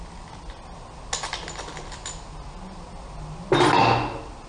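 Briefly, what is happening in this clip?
Light, sharp taps of a small soft-faced mallet on the camshaft bearing caps of a Honda CBX six-cylinder head, knocking them loose for removal.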